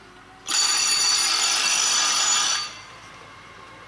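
Electric bell ringing loudly for about two seconds, starting and stopping abruptly. It is the stadium bell sounded while the mechanical hare runs round toward the loaded traps before the greyhounds are released.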